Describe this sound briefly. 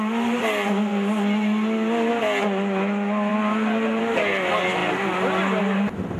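Rally car engines revving hard under acceleration, the pitch climbing through each gear and dropping sharply at each shift, several times over as cars pull away and drive past.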